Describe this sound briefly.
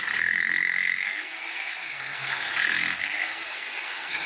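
Bosch 11E electric demolition breaker hammering its chisel into packed earth and rubble: a high motor whine over rapid hammering. It runs in several bursts with short pauses, as the tool is worked and repositioned.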